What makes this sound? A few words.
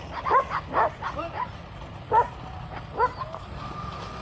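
dog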